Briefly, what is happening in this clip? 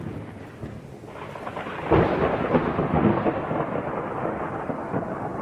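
Thunderstorm: rolling thunder over steady rain.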